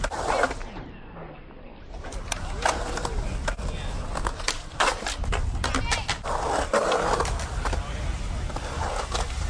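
Polyurethane skateboard wheels rolling on concrete with a low rumble, broken by many sharp clacks of the wooden deck and tail striking the ground. The rumble is loudest a little past the middle, around a bail in which the board skids away upside down.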